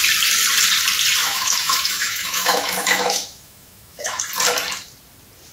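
Water poured from a glass jug into a Thermomix's stainless-steel mixing bowl: a steady splashing stream for about three and a half seconds that then stops.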